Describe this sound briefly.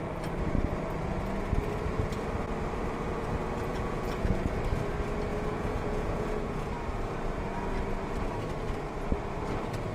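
Case IH Magnum 7140 tractor's six-cylinder diesel engine running steadily while driving, heard from inside the cab.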